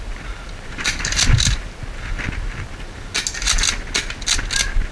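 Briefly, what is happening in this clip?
Tokyo Marui M870 gas airsoft shotgun firing.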